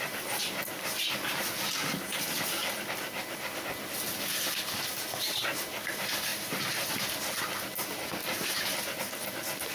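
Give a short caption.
Border Collie dam panting faintly while nursing, with faint irregular small clicks from her puppies suckling.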